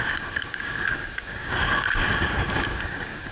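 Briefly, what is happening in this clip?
Footsteps and scuffs on rock and loose gravel during a scramble.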